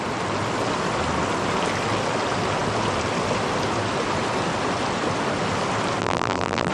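Creek water rushing steadily through a shallow riffle.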